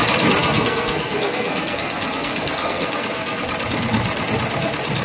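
Heavy-duty industrial pattern sewing machine running at speed, stitching through a bag handle: a fast, even chatter of needle strokes, a little louder in the first second or two.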